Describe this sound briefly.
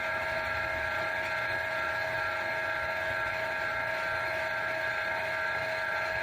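Motorized potter's wheel running at a steady speed: a constant mechanical hum with a steady whine of several fixed tones that never changes in pitch or level.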